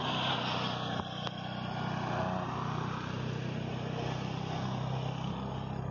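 Road traffic noise: a motor engine humming steadily under a continuous rush of wind and road noise, a little louder after about a second.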